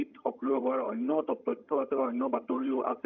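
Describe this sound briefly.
Speech only: a person talking without a break, with short pauses between phrases.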